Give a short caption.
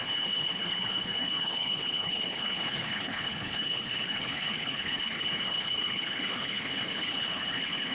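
Model railway goods train of four-wheel wagons rolling steadily past on the track, a continuous running rattle with a constant high whine over it.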